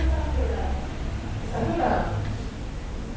Cl., Medellín, Antioquia, Colombia - Ambiente casa
Casa en Belén la Nubia, Medellín, Antioquia, Colombia.
Sonido tónico: vehículos transitando, voces
Señal sonora: movimiento de objetos, puerta abriéndose, puerta cerrándose, alarma de carro, bocina
Valle de Aburrá, Antioquia, Colombia, October 2021